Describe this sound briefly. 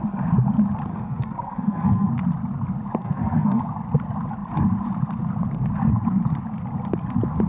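Muffled water noise picked up by a camera held underwater while snorkeling: an uneven sloshing, gurgling rumble with many small clicks scattered through it.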